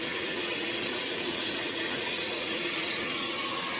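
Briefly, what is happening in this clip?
A small motor running steadily and unbroken, a continuous mechanical hum with a hissing edge.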